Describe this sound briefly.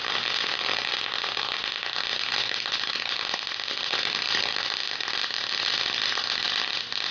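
MIG welding arc crackling through one long bead.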